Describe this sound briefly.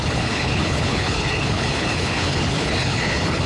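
Long container freight train hauled by an EF210 electric locomotive passing at speed.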